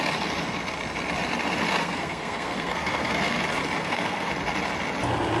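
Street-market background noise with a motor vehicle engine running, a low steady hum joining near the end.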